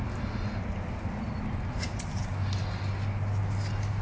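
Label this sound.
spatula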